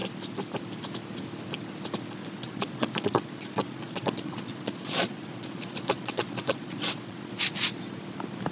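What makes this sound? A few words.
pen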